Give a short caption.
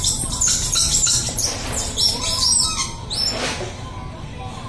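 Foam toy blocks squeaking in short, irregular bursts as they are pushed and rubbed across a glass tabletop.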